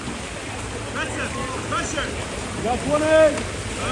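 Steady splashing and churning of water from players swimming in a pool, with scattered shouted calls; the loudest shout comes a little after three seconds in.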